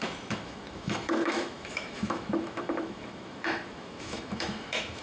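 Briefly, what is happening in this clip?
Sharp clicks and light knocks of a metal XLR microphone cable connector being handled and plugged into the mic input on the back of an audio interface.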